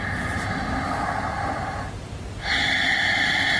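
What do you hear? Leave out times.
A woman breathing deeply close to the microphone, as in a guided breathing exercise.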